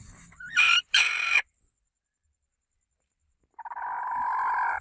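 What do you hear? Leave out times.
Pet chickens calling.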